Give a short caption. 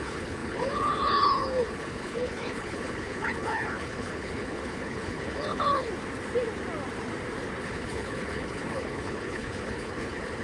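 Rapids of a mountain river rushing steadily.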